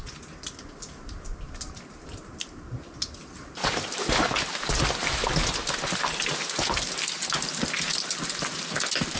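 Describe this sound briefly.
Footsteps of hikers crunching on a rocky, leaf-strewn dirt trail.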